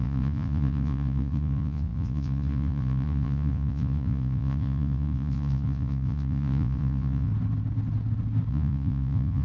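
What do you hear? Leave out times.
Steady low road and tyre rumble with a constant hum, heard inside a car being towed along a road.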